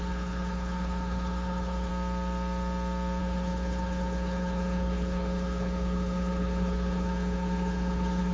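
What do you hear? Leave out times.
Steady electrical mains hum with a stack of overtones and a faint hiss under it, unchanging throughout: the sound of a blank stretch of videotape.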